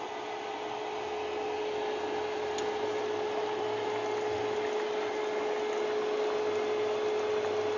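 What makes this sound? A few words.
boiling pot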